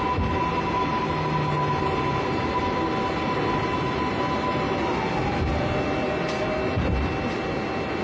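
New York City subway car running, heard from inside: steady rumble and rail noise under a steady electric motor whine that drops in pitch about halfway through, with a few low thumps.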